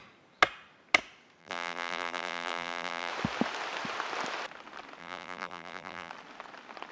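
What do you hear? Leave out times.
Wood cracking and splintering as a branch is broken over a stump.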